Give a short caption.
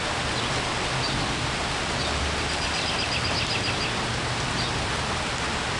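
Thunderstorm moving in: a steady hiss of rain.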